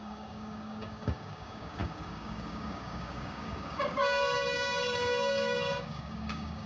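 A blade scraping and snicking at the paper cone around the voice coil of a 12-inch speaker, with a few faint clicks. Just past halfway a loud horn sounds for about two seconds, drowning the cutting.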